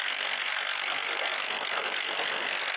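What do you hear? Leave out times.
Allis-Chalmers WC tractor's four-cylinder engine running steadily on the belt, driving a threshing machine, mixed with the thresher's own steady running noise.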